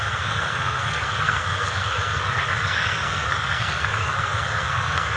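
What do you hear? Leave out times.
Steady outdoor background hiss and low hum with a few faint, short bird chirps scattered through.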